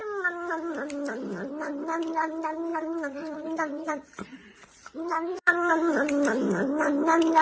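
A domestic cat giving long, drawn-out, wavering yowls: one call of about four seconds, a short break, then another long yowl.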